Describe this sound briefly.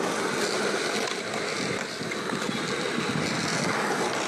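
Skateboard wheels rolling on smooth concrete.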